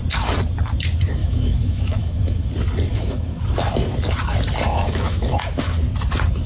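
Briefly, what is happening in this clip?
Close-up biting and chewing of powdery ice: an irregular run of soft crunches and crackles, with a metal spoon scooping in an enamel bowl. A steady low hum runs underneath.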